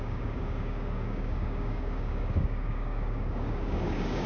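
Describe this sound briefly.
Fishing trawler's engine running with a steady low drone, over the wash of rough, choppy sea.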